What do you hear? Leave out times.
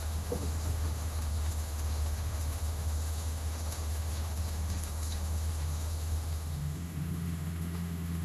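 Cornflour-coated beef pieces deep-frying in hot oil: a steady crackling sizzle, with a low hum underneath.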